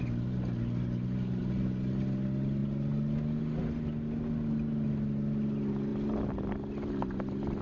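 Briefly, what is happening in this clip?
A small vehicle's engine heard from inside the cabin while driving on a rough unpaved mountain road, with rattling and clatter over the bumps.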